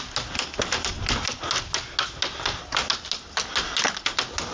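Airsoft BBs striking a plywood barricade: a fast, irregular run of sharp ticks, about four a second.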